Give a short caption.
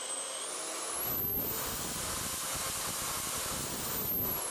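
Low-speed variable-speed polisher (700–3000 rpm) with a sanding pad running, its motor whine rising in steps as the speed is turned up to the top setting.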